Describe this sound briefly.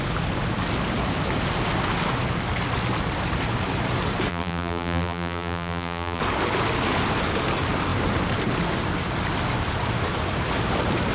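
Sea water washing steadily with wind on the microphone, rising in louder washes a few times, over a faint low hum.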